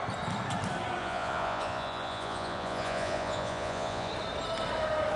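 Echoing din of a volleyball gym: balls being hit and bouncing on the court over a steady background of voices.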